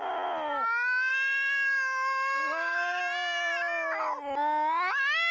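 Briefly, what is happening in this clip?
A tabby cat yowling.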